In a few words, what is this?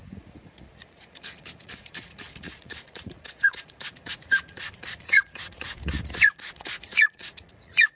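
bird of prey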